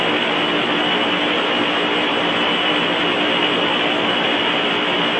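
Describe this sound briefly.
Steady hiss of an open Soyuz air-to-ground radio channel between transmissions, with a steady low hum under it.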